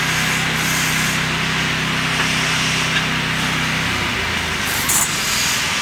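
Factory assembly-line machinery: a steady low machine hum over a constant hiss, the hum stopping about four seconds in, with a short burst of compressed air soon after.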